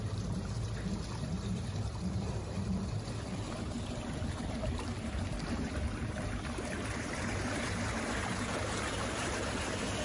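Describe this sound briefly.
Motor boat's inboard engine running at low speed, a low pulsing hum, with cooling water splashing from the exhaust outlets in the hull side.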